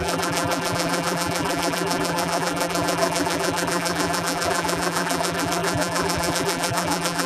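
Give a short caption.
Electric sewing machine stitching steadily, free-motion stitching around an appliqué edge: it starts slowly and faintly.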